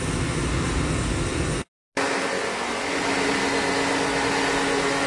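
Pressure washer cleaning split-type air-conditioner units: a steady hissing spray with a low rumble, broken off suddenly about one and a half seconds in. After a brief gap comes a steady motor hum with a few held tones under the spray hiss.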